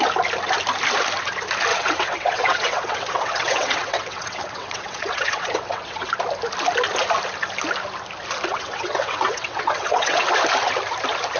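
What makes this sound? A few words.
water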